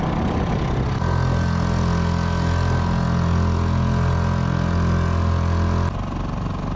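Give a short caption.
Small boat outboard motor running under way.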